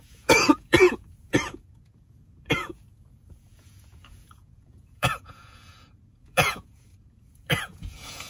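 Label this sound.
cough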